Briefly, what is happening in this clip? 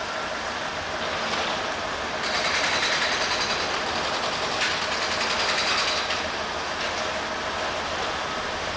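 Diesel engines of demolition machinery, a skid-steer loader and a tracked excavator, running loud and steady with a rapid clattering pulse. The sound shifts in tone abruptly several times.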